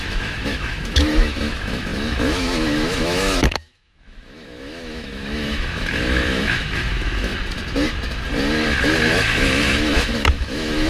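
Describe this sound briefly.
Off-road motorcycle engine revving up and down over rough ground.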